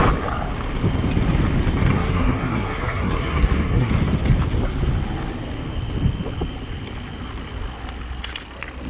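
Riding wind buffeting the GoPro's microphone as an enduro mountain bike rolls down the trail, with scattered clicks and knocks from the bike. It eases off over the last few seconds as the bike slows.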